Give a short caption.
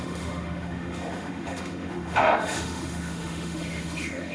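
Steady low hum of a Giken hydraulic press-in piler working a steel sheet pile.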